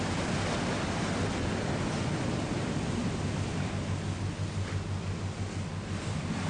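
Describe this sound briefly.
Strong wind on the microphone over choppy water breaking and washing, rising and falling in gusts.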